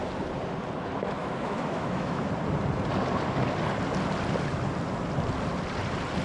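Steady wash of sea surf on a rocky shore, with a single faint click about a second in.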